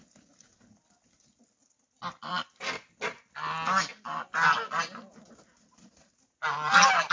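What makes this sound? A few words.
goose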